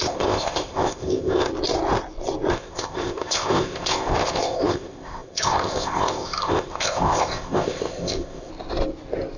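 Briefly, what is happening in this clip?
A person biting into and chewing a crumbly white food close to the microphone. Many sharp, irregular crunches follow one another all the way through.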